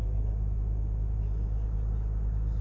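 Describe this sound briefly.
Steady low rumble of a car's road and engine noise, heard from inside the cabin while cruising at highway speed.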